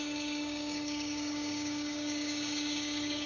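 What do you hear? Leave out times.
CNC router spindle running steadily at a high pitch as its bit cuts wood, the cutting noise swelling and easing as the tool moves along its path.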